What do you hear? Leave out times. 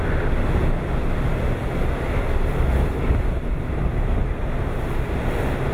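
Typhoon eyewall wind and driving rain.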